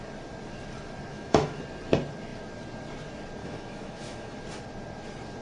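Two sharp knocks of a ceramic plate, about half a second apart, each with a short ring, over a faint steady room hum with a thin high tone.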